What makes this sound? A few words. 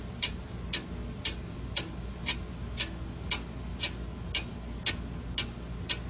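clock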